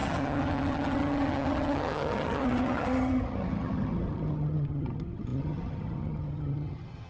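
Drift car engine running hard and loud at first, then revving up and down several times as it fades away over the last few seconds.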